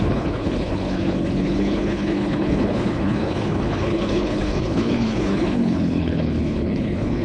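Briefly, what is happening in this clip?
Kawasaki KFX 700 ATV's V-twin engine running under throttle while being ridden, its pitch rising and falling several times as the rider works the throttle.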